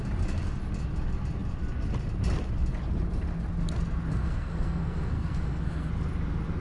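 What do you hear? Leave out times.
A moving road vehicle heard from inside: a steady low engine and road rumble, with a few sharp rattles and knocks.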